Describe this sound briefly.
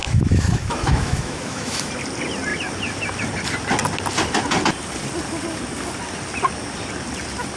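Chickens clucking.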